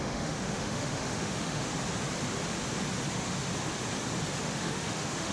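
Waterfall pouring over rocks close by: a loud, steady rush of falling water.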